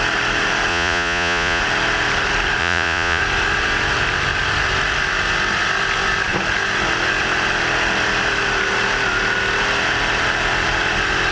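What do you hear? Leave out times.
Crate sprint car's GM 602 crate small-block V8, heard from on board, running hard at race speed on a dirt oval. It is loud and steady, its pitch dipping and rising a little now and then.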